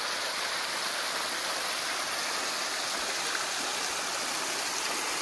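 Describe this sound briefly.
Waterfall in strong flow: a steady, dense rush of falling water.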